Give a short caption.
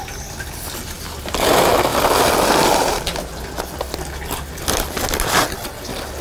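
Clear plastic vacuum-sealer bag crinkling as it is opened and handled.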